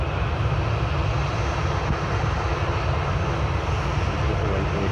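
Jet airliner's engines running on the runway: a steady, deep rumble with a hiss over it. There is a single short knock about two seconds in.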